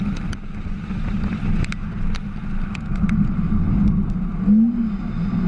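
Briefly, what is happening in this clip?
Drift car's engine heard onboard, its revs rising and falling as the car slides through corners.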